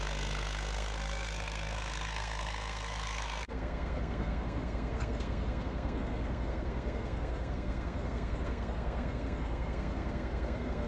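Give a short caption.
Case 830 tractor engine running steadily while pulling a manure spreader that is throwing haylage.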